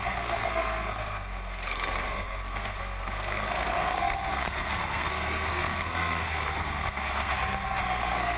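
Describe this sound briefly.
Mini-dwarf race car engine, heard from inside the cockpit, revving up and dropping back in repeated long swells as the car laps the track.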